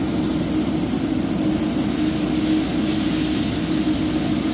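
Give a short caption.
Steady electric motor hum of an airbrush painting setup, with a soft hiss of the airbrush now and then as thinned paint is misted onto the plastic model.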